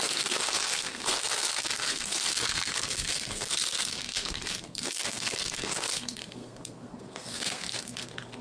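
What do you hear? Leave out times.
Baking paper crinkling as it is folded around a salmon fillet and its ends twisted shut. After a few faint taps.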